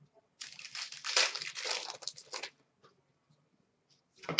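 Hockey trading cards and their packaging being handled: a faint crinkling rustle for about two seconds, then a brief rustle near the end.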